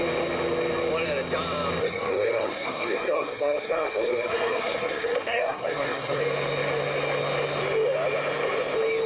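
Inside a Peterbilt truck's cab on the move: the diesel engine and road noise drone steadily, the engine note shifting a couple of times, with a faint high whistle that falls away and later rises again.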